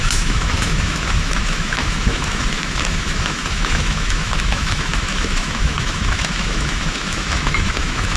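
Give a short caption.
Steady rain.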